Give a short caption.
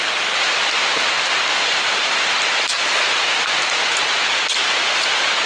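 Dead twigs and small branches snapping and cracking.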